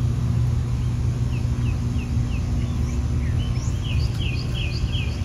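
Small songbird chirping: a run of short, falling chirps, about three a second, joined partway through by higher chirps from a second voice, over a steady low hum.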